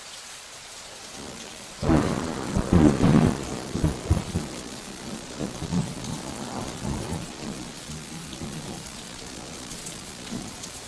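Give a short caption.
Steady rain hiss that fades in.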